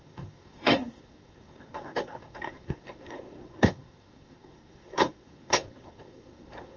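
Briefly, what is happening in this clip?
Scattered light plastic clicks and knocks from a disc being set into the Philips AZ1310 boombox's top-loading CD compartment and its lid being pressed shut.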